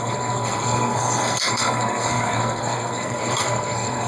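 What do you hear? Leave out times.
A few short metallic clinks and taps of hand tools on a lowrider bicycle's parts during its teardown.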